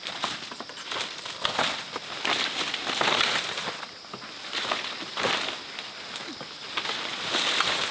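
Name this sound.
rustling grass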